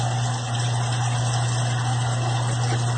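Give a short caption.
Brastemp BWL11 top-load washing machine draining: its drain pump runs with a steady low hum.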